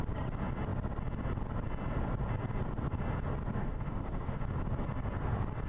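Steady low rumble of a car driving at highway speed: road and engine noise heard from inside the cabin.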